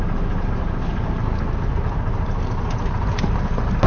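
Fishing trawler's inboard diesel engine running steadily with a low, even rumble.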